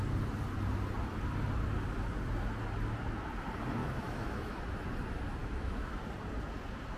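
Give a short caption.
Road traffic on a busy city street.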